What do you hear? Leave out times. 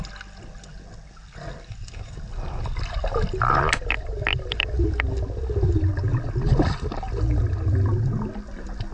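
Underwater sound.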